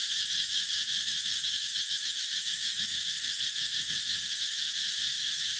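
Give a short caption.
Cicadas singing: a loud, steady, shrill buzzing drone that never breaks.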